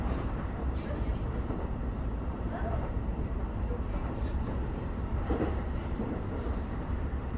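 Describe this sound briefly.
Sotetsu commuter train running at speed, about 65–75 km/h, heard from inside the passenger car: a steady low rumble with scattered clicks and knocks from the wheels and running gear.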